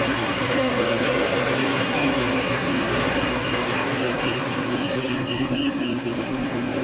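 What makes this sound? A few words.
laser receiver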